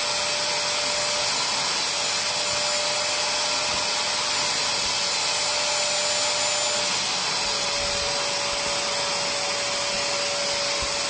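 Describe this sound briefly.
Bissell SpotClean Pro spot cleaner's suction motor running steadily, a steady whine over airy hiss, as its hand tool is pressed to fabric upholstery to extract.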